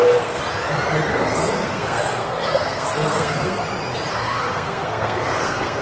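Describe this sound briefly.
Several electric off-road RC race cars racing together, their motor whines rising and falling as they speed up and slow down, echoing in a large hall.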